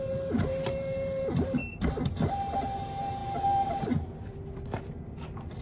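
Rollo thermal label printer printing a shipping label: two runs of a steady motor whine, the second higher-pitched, with clicks as the label feeds. It is being fed single labels by hand because it no longer prints continuously from the roll.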